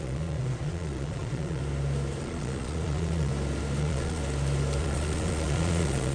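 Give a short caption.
Tractor engine running at a steady speed during barn scraping.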